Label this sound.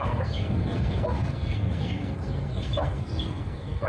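bird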